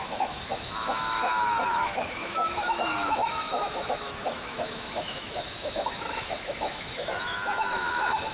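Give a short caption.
Night-time outdoor chorus: a steady high-pitched insect trill, with scattered short chirping calls from other animals and a few brief sharp clicks.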